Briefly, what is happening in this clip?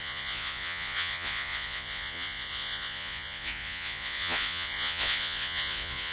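Small plastic toy tractor and trailer rolling over gritty dirt: a steady rattling and crunching of the wheels on grit, full of fine clicks.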